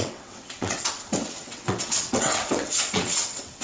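A dog whimpering and yipping in short repeated cries, about three a second.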